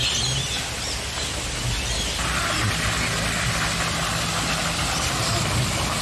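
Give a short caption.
Aviary ambience.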